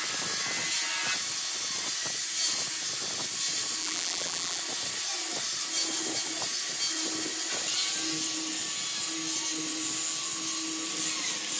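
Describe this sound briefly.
Angle grinder with a sanding drum running against old railway-sleeper hardwood: a steady motor whine with the hissing rasp of abrasive on wood.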